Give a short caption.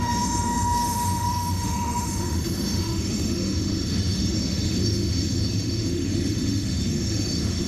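Freight train's covered hopper cars rolling past on steel rails: a steady heavy rumble of wheels and trucks.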